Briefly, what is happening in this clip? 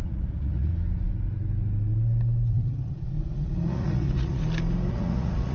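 Dodge Charger's Hemi V8 accelerating up through the gears, heard from inside the cabin.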